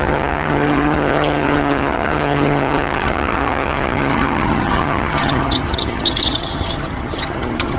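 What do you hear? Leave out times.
Engine oil pouring from a 1-litre can into a car engine's oil filler.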